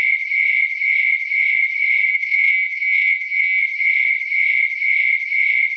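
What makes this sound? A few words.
cricket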